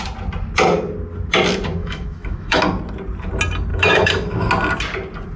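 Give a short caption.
Socket ratchet wrench clicking in short bursts while working a bolt on a cast-iron band saw table bracket, with knocks of the metal parts being handled.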